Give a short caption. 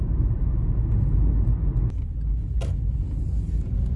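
Car driving on a road, heard from inside the cabin: a steady low rumble of engine and tyres.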